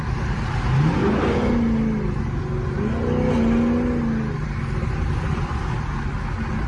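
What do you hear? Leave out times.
A sixth-generation Camaro SS's LT1 V8, fitted with headers and a cold air intake, heard from inside the cabin at highway speed. It gives a steady drone over road rumble.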